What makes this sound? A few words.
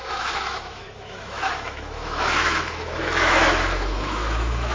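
engine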